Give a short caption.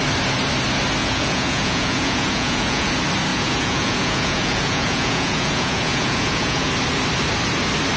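Rieter E 65 cotton comber running at production speed: a steady, loud mechanical din with a faint low hum, unbroken throughout.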